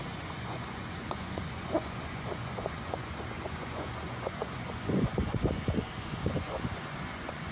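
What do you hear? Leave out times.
Soft rubbing and scattered small knocks as a cotton swab is worked inside an engine's intake port, scrubbing loosened carbon off the backs of the intake valves. Under it runs a steady low hum.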